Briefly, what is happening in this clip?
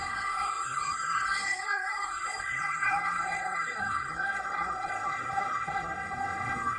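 Italian ambulance siren wailing loudly and steadily, its tones stepping back and forth between pitches.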